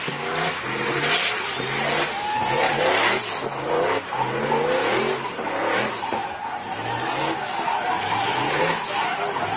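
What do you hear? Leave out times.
Fox-body Ford Mustang doing donuts.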